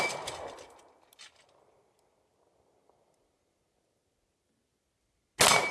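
Two shots from a .45 ACP semi-automatic pistol, about five and a half seconds apart, each echoing and dying away over a second or so. A thin metallic ring lingers after the shots, as a steel target plate is struck.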